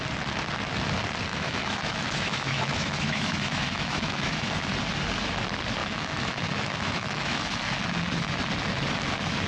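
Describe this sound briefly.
Rain pattering on an umbrella.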